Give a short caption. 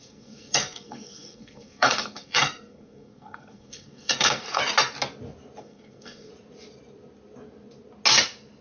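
Metal spoon clinking and scraping against ceramic plates and a serving bowl as food is dished out: a series of sharp, separate clinks, a few in quick clusters, with quiet gaps between.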